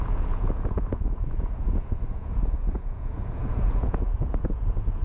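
Road noise of a moving car heard from inside the cabin: a steady low rumble of tyres and engine, with a scatter of light clicks and knocks.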